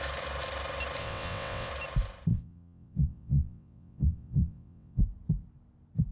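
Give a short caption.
Edited intro soundtrack.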